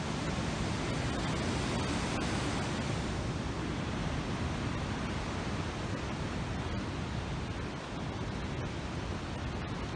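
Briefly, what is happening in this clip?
Steady rush of fast-flowing water, an even noise across low and high pitches.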